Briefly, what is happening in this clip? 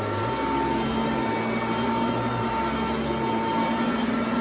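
Sanitaire commercial upright vacuum running steadily with a constant motor whine, its brush roll pushed back and forth over frieze carpet.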